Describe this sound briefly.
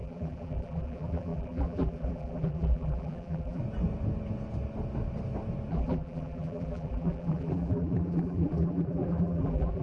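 Running noise heard inside a Kintetsu Vista Car double-decker limited express: a steady low rumble with a faint hum and occasional clicks from the wheels.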